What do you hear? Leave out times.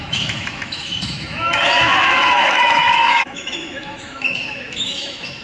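Game sound in a school gym: a basketball dribbling on the hardwood court amid voices from the players, benches and spectators. It gets louder in three stretches that start and stop abruptly.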